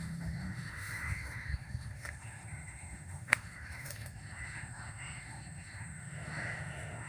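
Birds calling faintly and repeatedly, with a harsher pitched call near the end. A single sharp click about halfway through is the loudest sound.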